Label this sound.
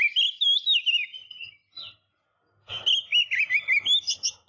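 magpie-robin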